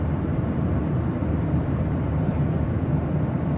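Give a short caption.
Steady cabin noise of a Boeing 737-800 jet airliner in flight: a constant low rumble of engine and rushing airflow heard from inside the cabin at a window seat over the wing.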